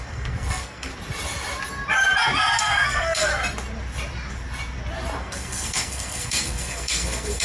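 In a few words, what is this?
rooster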